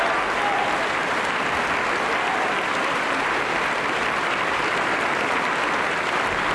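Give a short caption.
A large concert-hall audience applauding steadily, dense even clapping at one level.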